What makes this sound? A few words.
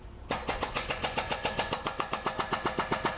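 engine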